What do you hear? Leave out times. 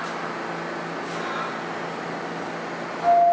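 R46 subway train standing in the station with a steady hum.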